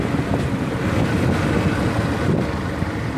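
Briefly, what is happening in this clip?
Yamaha Factor 150 single-cylinder four-stroke engine running under way, heard with a steady rush of wind on the microphone.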